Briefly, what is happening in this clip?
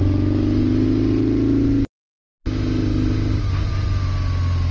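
Motorcycle engine running steadily under way, heard from on the bike with wind and road noise.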